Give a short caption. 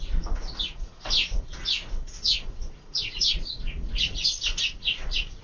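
A flock of sparrows chirping without pause in many short overlapping calls.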